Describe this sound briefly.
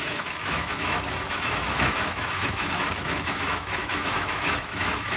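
Hand-cranked drum carder turning steadily, its drums whirring as the toothed carding cloth combs sheep's wool.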